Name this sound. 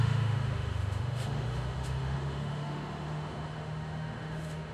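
vehicle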